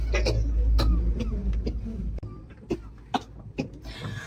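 A person coughing in a string of short, harsh fits, loudest at first and growing fainter.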